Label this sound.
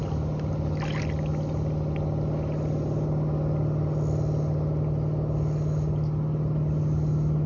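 motorboat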